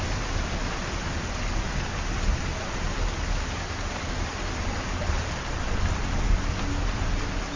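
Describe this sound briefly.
Steady heavy rain.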